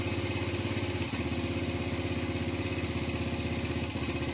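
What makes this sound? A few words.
motorcycle engine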